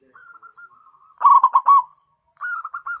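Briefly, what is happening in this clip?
Zebra dove (perkutut) singing: repeated phrases of rapid staccato cooing notes, each ending in a louder, lower coo.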